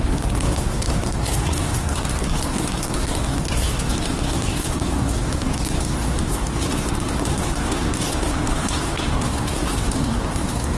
Base sous-marine de, Saint-Nazaire, France - the rain in the submarine base of Saint-Nazaire
recorded with a H4zoom
France métropolitaine, France, 21 November 2019